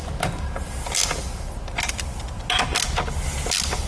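Hand ratchet clicking in short bursts, about a second apart, as it snugs the nut of a stainless T-bolt hose clamp for final torque on a charge-tube silicone coupler.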